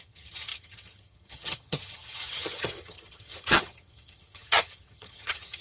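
Shipping packaging being handled during order packing: rustling and crinkling with several sharp clicks and knocks, the loudest about three and a half seconds in.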